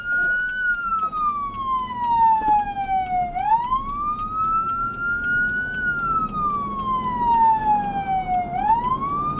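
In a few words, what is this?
siren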